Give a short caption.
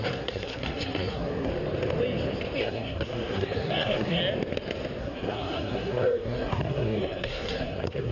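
Skateboard rolling on a concrete mini ramp, with several sharp knocks and clacks from the board, over a steady low rumble and the chatter and shouts of onlookers.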